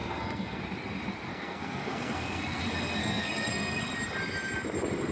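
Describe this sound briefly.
Electric tram running past on its rails: a steady rush of wheel and track noise.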